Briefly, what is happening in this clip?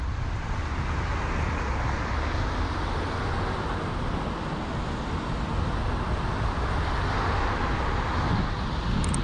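Car driving noise.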